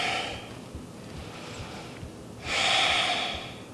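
A woman breathing audibly while resting: one breath fades out at the start, and another, about a second long, comes near the end.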